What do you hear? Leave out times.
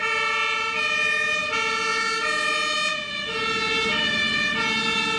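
A heavy diesel bus engine revs up and down through the gears as the vintage MAN bus pulls away and passes.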